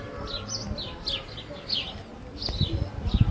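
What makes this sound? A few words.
bird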